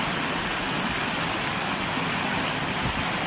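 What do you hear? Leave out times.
Tenryū Hamanako Railroad single-car diesel railcar running at a steady speed: an even low rumble under a constant hiss, with no change in level.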